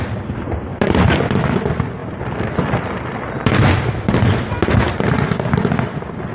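Aerial fireworks shells bursting, with loud bangs about a second in and again past the middle, each followed by a dense crackling as the glittering stars break up, and more scattered reports between.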